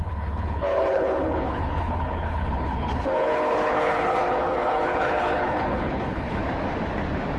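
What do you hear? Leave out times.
Freight train passing close by: the diesel locomotive's air horn sounds three blasts.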